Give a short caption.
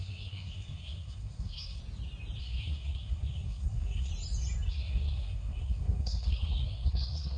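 Woodland birds singing and calling, many short overlapping chirps and phrases throughout, over a low steady rumble.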